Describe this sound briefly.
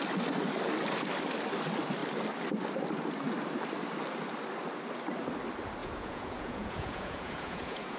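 River water rippling and splashing, with many small splashes.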